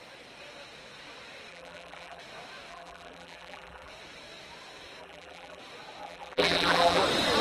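Steady ambience of a crowded open-air thermal pool: distant bathers' voices and water. About six and a half seconds in it cuts sharply to much louder close-up sound of splashing fountain jets, with voices.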